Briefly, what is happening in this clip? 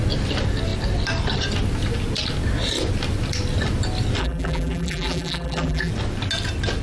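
Close-miked eating of soupy instant noodles.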